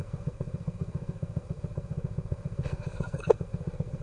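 Motorcycle engine idling with a steady, fast low pulsing, and a brief sharp click about three and a half seconds in.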